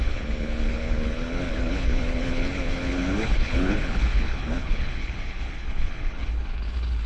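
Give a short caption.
Beta Xtrainer 300 two-stroke enduro motorcycle engine revving up and dropping back again and again as the rider accelerates and shifts along a gravel trail, with a steady low wind rumble on the helmet microphone.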